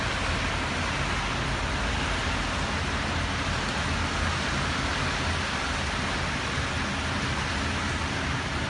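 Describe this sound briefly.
Steady storm rain falling on the street and roofs, mixed with the sound of traffic on the wet road.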